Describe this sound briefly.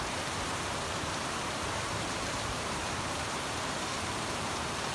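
Heavy rain pouring steadily, a dense, even hiss of drops.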